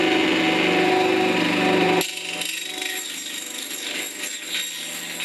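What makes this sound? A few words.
bandsaw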